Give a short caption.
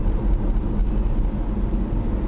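A moving car's steady engine and road noise heard from inside the cabin: a low, even rumble with a faint hum.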